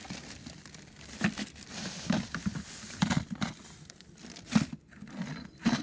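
Plastic bags crinkling and rustling in uneven spurts as they are handled and pulled out of a bucket.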